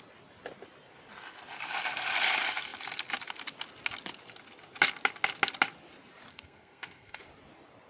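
Crushed eggshells tipped from a plastic plate into a bucket of liquid fertilizer mix: a rustling, sliding pour for about a second and a half, then a run of sharp clicks and taps as the shell pieces and the plate knock about.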